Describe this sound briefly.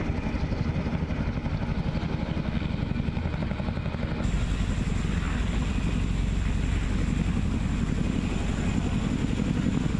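Four-engine C-130 Hercules turboprops running on the ground, a steady drone with several held pitches.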